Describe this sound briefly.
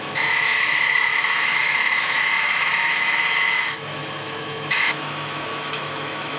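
Wood lathe running with a steady low hum while a gouge cuts the spinning spindle blank, a loud rushing hiss of shavings. The cutting stops and restarts many times as the tool is lifted off and set back on.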